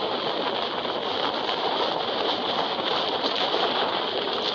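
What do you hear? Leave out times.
Storm waves breaking and washing up a shingle beach in strong wind.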